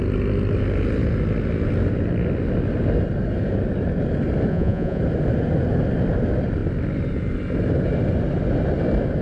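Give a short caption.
Bajaj Pulsar 200NS single-cylinder engine running at road speed under steady wind rush over the microphone.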